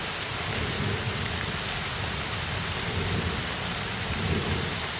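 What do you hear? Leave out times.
Heavy rain falling steadily.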